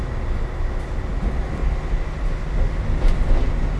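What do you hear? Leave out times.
Y-train diesel railcar running, heard from the driver's cab: a steady low engine hum whose pitch shifts, with occasional clicks and rattles.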